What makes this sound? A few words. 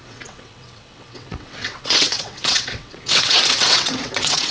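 plastic wrapper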